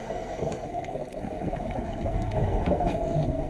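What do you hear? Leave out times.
Scuba divers breathing through regulators, heard on an underwater camera.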